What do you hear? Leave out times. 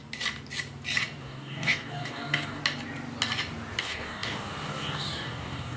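A metal spoon scraping and clinking against a shallow cobek mortar as thick sambal is scooped out, in a run of sharp clicks and scrapes.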